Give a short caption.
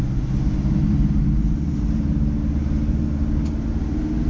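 Car engine running while driving along a city street, its hum rising and falling in pitch as the car speeds up and slows, over low road rumble.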